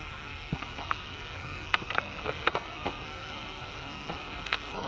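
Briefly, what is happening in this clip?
Footsteps and light knocks of a skater walking up concrete steps with a skateboard in hand, heard over the camcorder microphone's steady low rumble and hiss.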